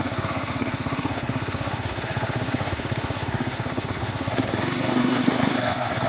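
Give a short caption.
An engine running steadily, its pitch rising and falling a few times.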